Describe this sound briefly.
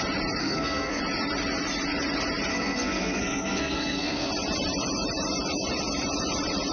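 Fire engine's water pump running at a steady pitch, with the hiss of a hose jet spraying water onto a fire.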